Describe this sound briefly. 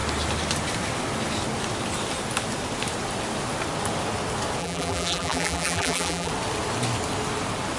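Scattered water drips pattering on wet paving and leaves over a faint steady hiss.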